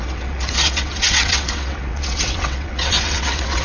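Chopped cabbage and green onion being tipped from a bowl and pushed by hand into a pan of liquid sauce: irregular crisp rustles and soft wet plops.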